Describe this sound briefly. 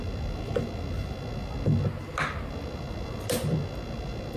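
A hand screwdriver turning screws out of a Dyson V8 vacuum's plastic cyclone assembly. Scattered clicks and light knocks come at irregular intervals as the tool and plastic parts are handled.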